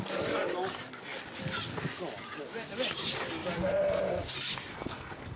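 A farm animal bleating: one drawn-out, steady call about three and a half seconds in.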